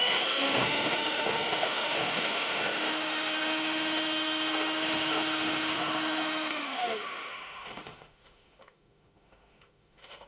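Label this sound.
hand mixer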